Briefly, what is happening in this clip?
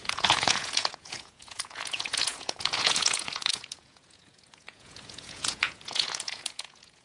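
Hands squeezing and kneading a clear squishy stress ball packed with bumpy rainbow beads.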